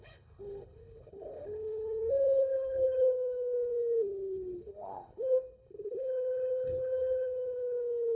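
Ringneck dove (puter pelung) calling: a few quick quavering notes at the start, then two long drawn-out coos, each held for a couple of seconds, slowly sinking in pitch and dropping a step at the end, with a short fluttery note between them. A female calling for a male.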